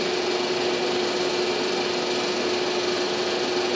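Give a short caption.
Oster Model 784 pipe and bolt threader running, its 5 hp motor and gear drive giving a steady hum with one strong even tone.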